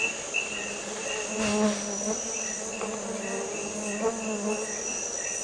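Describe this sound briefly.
Rainforest insect chorus: a steady high-pitched drone with a fast, regular pulsing chirp beneath it, and fainter lower calls underneath.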